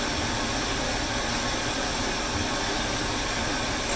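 Steady, faint hiss of background noise with no distinct event in it.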